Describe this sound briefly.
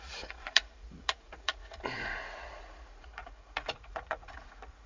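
Scattered clicks and light knocks of auto-steering kit parts being handled and fitted onto a tractor's steering column, over a steady low hum.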